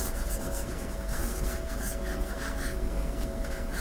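Damp watercolor paintbrush brushing over watercolor paper in a run of short, soft strokes, blending out the edges of a painted shadow; the strokes thin out after about two and a half seconds.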